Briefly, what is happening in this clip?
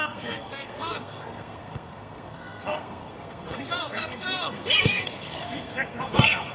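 Shouts and calls from players and spectators carrying across an open soccer field during play.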